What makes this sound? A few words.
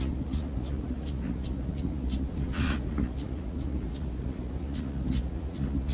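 paintbrush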